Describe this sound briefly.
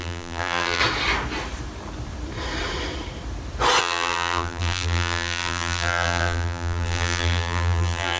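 A man breathing hard with effort.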